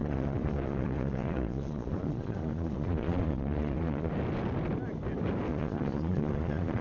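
Wind buffeting the microphone: a steady low rumble that masks the field sounds.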